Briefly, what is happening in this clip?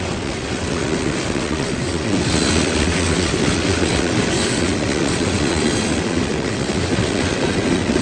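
Freight train cars rolling past: a steady rumble of steel wheels on rail, with clickety-clack over the rail joints and faint wheel squeal on the curve.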